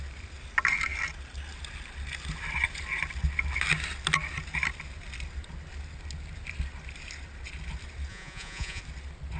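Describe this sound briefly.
Scale RC crawler truck driving through shallow water and over dry leaves: splashing and rustling from its tyres, with scattered sharp clicks.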